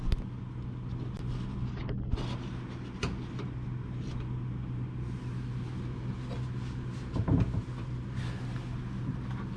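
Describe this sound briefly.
Steady low machine hum with scattered knocks and clacks of a knife and other things being handled on a plastic cutting board.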